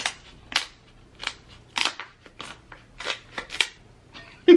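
Shell of a giant king crab leg being cut open: a series of short, sharp snips and cracks, about a dozen, unevenly spaced. A brief louder sound near the end.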